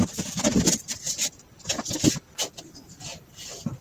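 Plywood-faced foam beehive wall panels being handled and stood together on a wooden workbench: irregular light knocks, taps and short scrapes.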